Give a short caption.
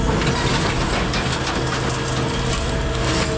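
An engine running steadily.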